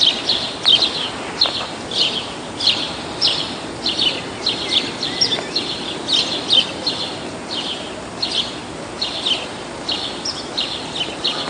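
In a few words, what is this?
bird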